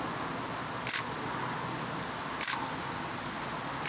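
Camera shutter clicking four times, a second or a second and a half apart, as still photos are taken.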